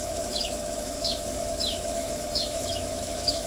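A bird calling: short high chirps falling in pitch, repeated about every two-thirds of a second, over a steady hum.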